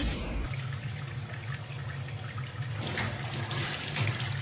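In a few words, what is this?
water tap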